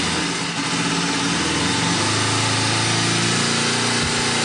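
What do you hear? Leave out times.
Bajaj Pulsar NS200's single-cylinder engine idling.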